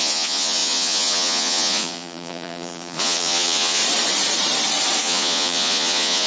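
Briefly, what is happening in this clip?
A pressure-washer spray gun jetting onto a foam-covered motorcycle, a loud steady hiss.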